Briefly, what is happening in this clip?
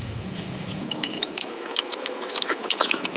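Wooden strips of maple and cherry clicking and knocking against one another as they are pushed together by hand, a string of light, separate knocks with a few louder ones.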